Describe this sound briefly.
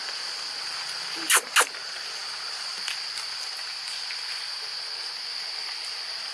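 Steady high-pitched drone of insects in the trees.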